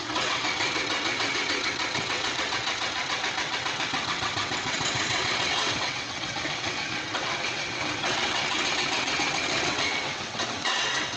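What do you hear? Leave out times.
Excavators working hillside rock.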